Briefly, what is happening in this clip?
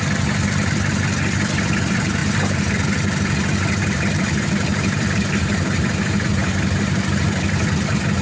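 Mitsubishi L300 pickup's engine idling steadily.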